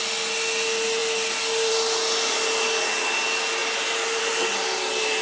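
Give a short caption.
Bissell CleanView Helix bagless upright vacuum cleaner running on carpet.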